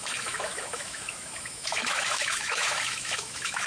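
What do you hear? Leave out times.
Hands scooping and splashing water in a shallow muddy stream.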